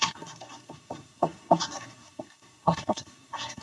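Marker pen writing on paper: a few faint, short strokes, the loudest about three seconds in.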